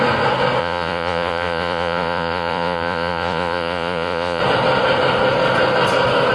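O scale model circus train cars rolling along the track, giving a steady, even rumble.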